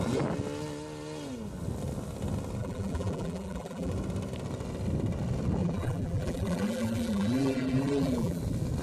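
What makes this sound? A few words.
model aircraft engine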